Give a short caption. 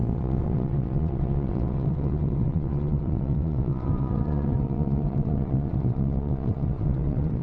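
Motorcycle engine running at a steady highway cruise, with wind rushing over the microphone.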